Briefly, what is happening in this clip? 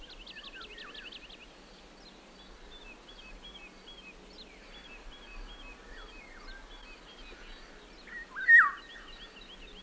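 An oriole singing loud, short, fluty whistled phrases.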